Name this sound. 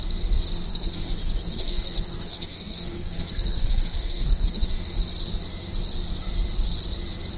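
cricket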